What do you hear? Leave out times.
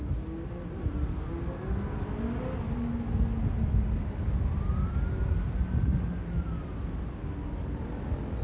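Distant city traffic and wind on the microphone as a low, uneven rumble.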